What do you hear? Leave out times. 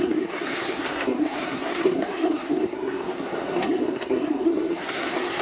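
Heng Long 1/16-scale RC M41 Walker Bulldog tank running over rough stones: its electric drive running steadily, with many clicks and knocks as the tracks clatter and scrape on the rocks.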